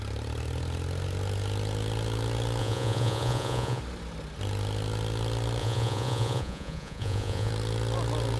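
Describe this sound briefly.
Diesel tractor engines of a Mahindra 575 and a Mahindra 265 running hard under heavy load in a tractor tug-of-war. The engine note dips and recovers several times.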